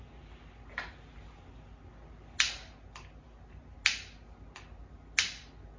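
A lighter being clicked several times to light a candle: a series of sharp, separate clicks, the louder ones about a second and a half apart.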